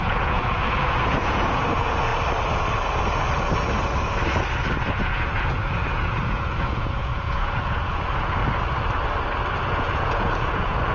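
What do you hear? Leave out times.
Electric scooter riding uphill: wind buffeting the microphone, with the steady whine of the scooter's motor drifting slightly in pitch as the speed changes.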